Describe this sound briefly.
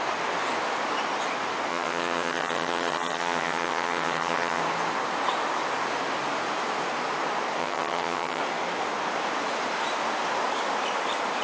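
Steady outdoor background noise, an even rushing hiss, with a few faint, short high chirps scattered through it.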